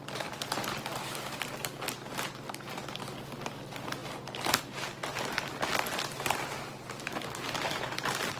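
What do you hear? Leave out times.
Large plastic cereal bag crinkling and rustling as it is handled.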